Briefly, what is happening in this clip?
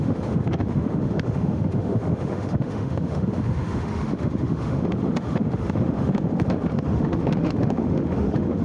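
Steady wind noise buffeting the microphone of a phone on a moving motorcycle, with the motorcycle's running and road noise underneath.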